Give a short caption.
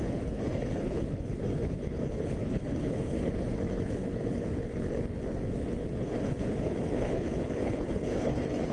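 Suzuki DR-Z250's single-cylinder four-stroke engine running at a steady cruise, its pitch holding nearly level, under a heavy rush of wind on the microphone.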